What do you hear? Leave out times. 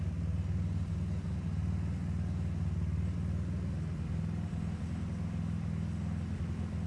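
GY6 150cc single-cylinder four-stroke engine of a go-kart buggy, running now that a new stator and AC wiring harness have cured its no-spark fault. It idles steadily.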